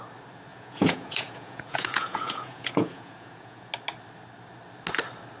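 Computer keyboard keystrokes: about a dozen separate taps, some in quick pairs, as the tab key is pressed to indent paragraphs of text.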